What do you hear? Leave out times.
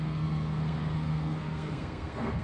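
Running noise inside a JR Kyushu 813 series 200-subseries electric train's motor car at speed: wheels rumbling on the rails under a steady hum from the traction motors.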